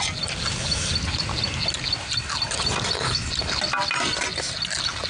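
Eating sounds: mouths chewing and slurping instant noodles, with a steel spoon clinking and scraping in a stainless-steel tray in short, irregular clicks.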